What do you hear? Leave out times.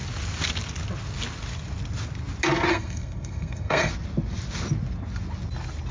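A pitchfork tossing straw-and-goat-manure bedding onto a compost pile: rustling and scraping, with four sharp knocks of the fork.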